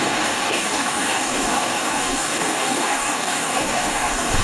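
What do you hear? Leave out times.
Shallow stream running over rocks, a steady hiss of water, with a couple of brief knocks.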